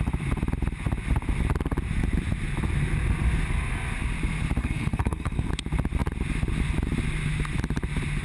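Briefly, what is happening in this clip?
Off-road vehicle driving fast on a dirt road: a dense rumble of engine, tyres on dirt and wind rush on the low-mounted camera.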